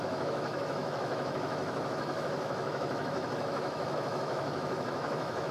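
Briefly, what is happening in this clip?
A motor running steadily: an unchanging mechanical drone with no breaks.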